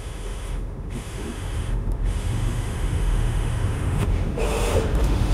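A man drawing a long pull on a disposable vape pen, a faint airy hiss of inhaling, then a louder breathy exhale of the vapour near the end.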